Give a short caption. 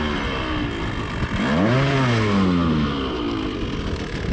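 Dirt bike engine revving up and dropping back again and again in short bursts of throttle, the bike being worked at low speed through dense brush on a steep technical climb.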